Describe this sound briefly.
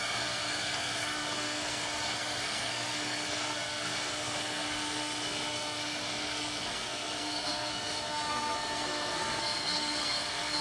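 CNC router spindle carving wood.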